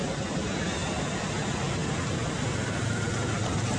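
Steady background noise with a low motor-vehicle rumble that grows louder in the last second.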